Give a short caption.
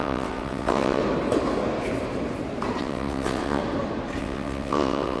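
Tennis ball struck by rackets and bouncing on an indoor hard court: a serve.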